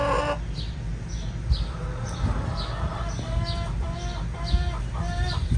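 Backyard hens clucking: a string of short, repeated pitched calls coming faster through the last few seconds.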